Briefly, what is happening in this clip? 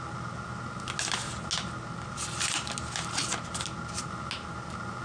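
Plastic granola bar wrappers crinkling as they are handled. The crinkling comes in irregular bursts.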